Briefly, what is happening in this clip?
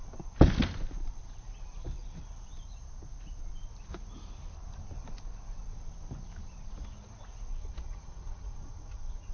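Scattered knocks and footfalls on a bass boat's deck as a person moves at the bow and climbs off onto a muddy bank.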